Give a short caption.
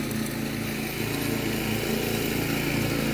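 Riding lawn mower running steadily while cutting grass.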